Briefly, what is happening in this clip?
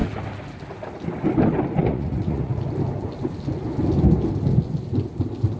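Heavy rain hissing steadily, with rolling thunder.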